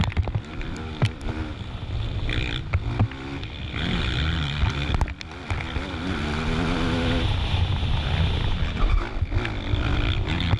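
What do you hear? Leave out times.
Motocross bike engine at race speed, revving up and falling back again and again through the gears, with sharp knocks now and then.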